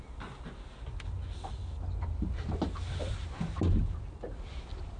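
Handling noise from a thin flexible solar panel being moved and pressed down by hand on a fibreglass deck: scattered light taps and knocks, with one louder thump a little before four seconds.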